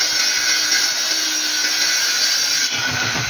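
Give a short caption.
Handheld circular saw running and cutting through a laminated plywood sheet, with a steady motor note.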